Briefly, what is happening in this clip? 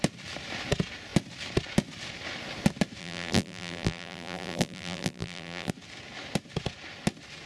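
A 36-shot, 63 mm firework cake (FC6336) firing: a string of sharp shots and aerial bursts with hissing and crackling between them.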